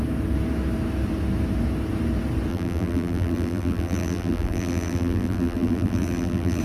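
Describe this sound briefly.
Steady drone of drilling rig machinery running on the rig floor: a constant hum at one pitch.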